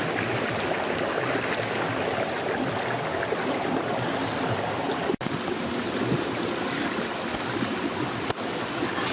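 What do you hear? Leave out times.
Shallow rocky stream running steadily, with small splashes now and then from someone wading and working her hands through the water.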